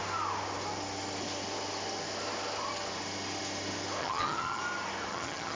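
KUKA palletizing robots running on a production line: a steady machine hiss over a low hum, with a motor whine that rises and falls in pitch twice as the arms swing, and a few light ticks.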